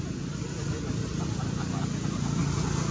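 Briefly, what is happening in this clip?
Indistinct voices of people talking in the background over a steady low rumble like distant traffic.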